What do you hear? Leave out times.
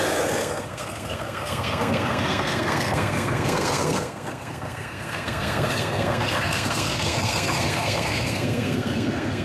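Single-cylinder diesel engine of a homemade ride-on mower built on a two-wheel walking tractor, running steadily under load as its drum cutter mows through tall grass.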